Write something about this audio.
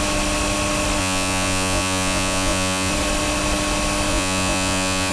Neon Light buzz - cleaned
A self recorded neon light (has the on and off switch sounds included too).
recorded/mixed/created by
Patrick-Raul Babinsky
Do not forget to credit :)